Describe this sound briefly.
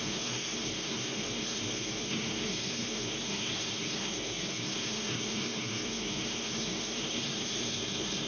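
DIY turbojet engine built from an HC5A turbocharger running on a first start test.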